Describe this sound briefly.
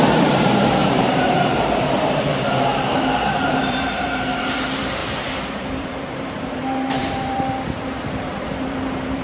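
Toronto subway Bombardier T1 train pulling into a station platform.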